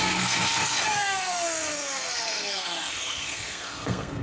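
Electric drill boring a hole through a water pump's housing piece; about a second in the motor is released and winds down in a falling whine. A short knock near the end.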